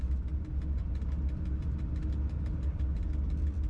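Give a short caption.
Steady low rumble and hum of a freight locomotive running, heard inside the driver's cab.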